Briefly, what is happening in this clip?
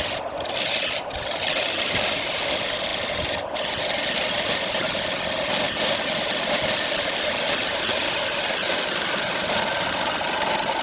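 Turning tool cutting a spinning wooden disc on a wood lathe: a loud, steady, rough scraping and shearing noise under the lathe motor's hum.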